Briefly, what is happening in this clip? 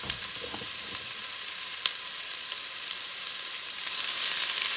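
Diced onion sizzling and crackling in hot olive oil in an enamelled pot: a steady frying hiss with scattered pops.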